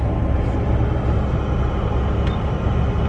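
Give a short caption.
Steady low rumble of a party bus's engine idling, heard inside the cabin.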